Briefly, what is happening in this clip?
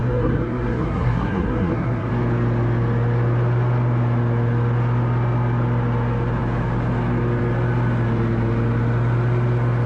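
Toro Grandstand stand-on mower engine running steadily at mowing speed.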